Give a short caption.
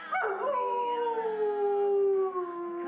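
Giant Schnoodle howling.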